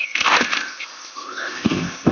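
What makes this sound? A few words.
fish splash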